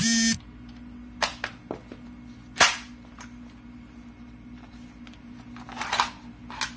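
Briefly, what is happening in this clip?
IWI X95 rifle's polymer stock and takedown parts being handled during field stripping.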